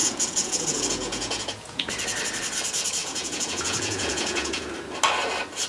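Felt nib of a Winsor & Newton Promarker alcohol marker scribbling back and forth on paper as a colour swatch is filled in. The strokes are quick and scratchy, several a second, with a short pause about one and a half seconds in.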